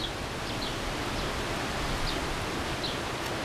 Tempelhofer Feld, Berlin, Deutschland - wind in poplar trees
place revisited, nice wind in the poplars
(SD702, S502ORTF)